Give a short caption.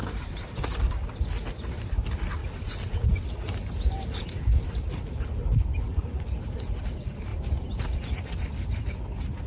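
Hands pressing and rubbing damp clay on a rock: faint rubbing with scattered soft knocks, over a low, unsteady rumble.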